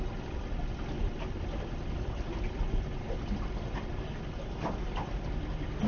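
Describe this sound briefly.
A boat motor running steadily at low trolling speed, with scattered small knocks and clicks over it.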